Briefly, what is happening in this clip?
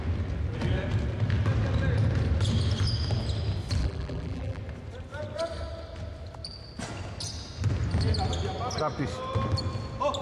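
Live basketball play on a hardwood court in a large, mostly empty hall.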